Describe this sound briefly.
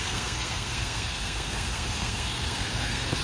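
Steady outdoor background hiss with a low rumble underneath and no distinct events.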